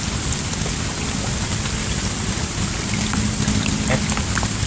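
Steady rain falling on a pond's surface, an even hiss with scattered sharp ticks, more of them in the second half.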